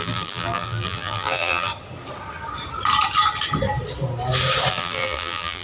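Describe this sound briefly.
Broken slate pencil pieces being swished by hand in a glass bowl of water: splashing, with the pieces clicking against each other and the glass, in several spells with short pauses between.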